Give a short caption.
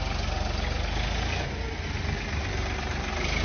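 Eicher 551 tractor's diesel engine running as the tractor moves off, its note stepping up and down with the throttle several times.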